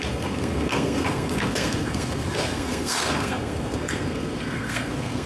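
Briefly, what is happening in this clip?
Irregular clicks, taps and small clatters of plastic and metal parts being handled on an electric wire-rope hoist's switch housing as it is wired up.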